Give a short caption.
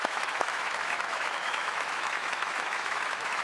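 A large outdoor audience applauding steadily at a graduation ceremony, many hands clapping at once, with faint calls and cheers mixed in.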